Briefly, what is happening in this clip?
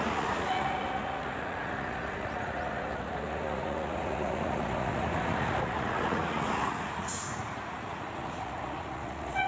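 A 2023 Pierce pumper fire engine's diesel engine running as the truck pulls out of the station bay, with short hisses from its air brakes. Its engine revs climb in steps as it accelerates away.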